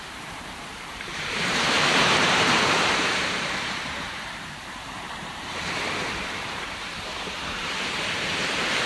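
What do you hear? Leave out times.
Wind gusting over the microphone outdoors.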